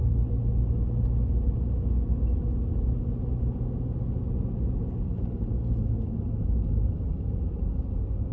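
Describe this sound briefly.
Steady low rumble of a car driving, engine and tyre noise heard from inside the car, with no sudden events.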